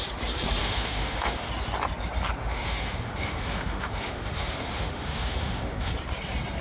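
Outdoor street ambience: a steady low rumble of passing traffic, with a few faint knocks and the voices of passers-by.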